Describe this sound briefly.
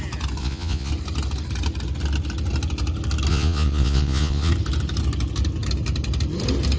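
Mud-race truck's engine revving hard while it churns through a mud pit, the note climbing and falling again and again with the throttle.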